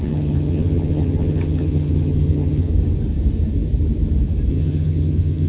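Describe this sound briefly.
Norfolk Southern freight train cars rolling past, a steady low rumble heard from inside a stopped vehicle's cab.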